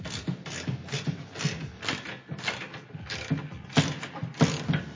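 Hand ratchet wrench clicking in quick back-and-forth strokes, about three a second, as a nut is run down tight on a carriage bolt.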